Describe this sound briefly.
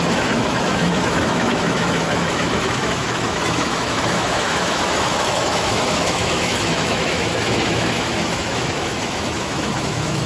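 Tinplate toy trains running on metal track: a steady rushing rumble of metal wheels on tinplate rails.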